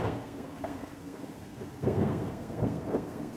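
Steady rain with rolls of thunder, swelling loudest at the start and again about one and a half seconds in.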